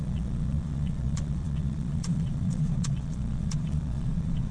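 Car being driven, heard from inside the cabin: a steady low rumble of engine and road noise, with a few faint, sharp ticks scattered through it.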